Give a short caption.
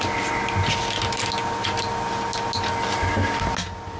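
Scattered light clicks and taps of small parts being handled, over a faint steady electrical whine.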